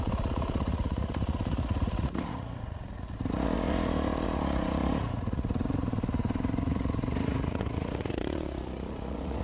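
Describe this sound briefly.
Yamaha YZ450F dirt bike's single-cylinder four-stroke engine under way, revving up and dropping back again and again as it pulls through the gears.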